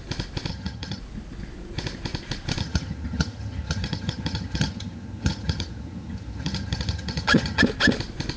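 Three quick airsoft rifle shots near the end, sharp knocks fired a fraction of a second apart, over faint rustling and ticking of movement through woodland undergrowth.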